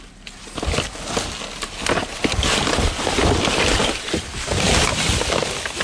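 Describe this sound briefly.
Gloved hands rummaging through rubbish in a bin: plastic bags and packaging rustling and crinkling, with loose items knocking and clattering as they are shifted.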